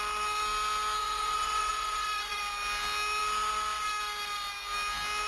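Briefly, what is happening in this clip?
Small electric rotary tool with a cutting disc whining as it cuts into the metal lid of a corroded cylinder, its pitch wavering slightly under load.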